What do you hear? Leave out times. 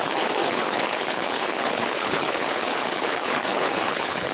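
Rain falling steadily on garden plants and foliage during a summer storm, an even hiss of rain.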